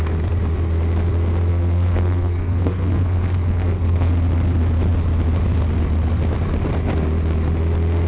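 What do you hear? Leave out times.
Motorcycle riding at road speed, heard from an on-bike camera: a steady, loud low rumble of wind on the microphone, with engine notes rising and falling through the bends.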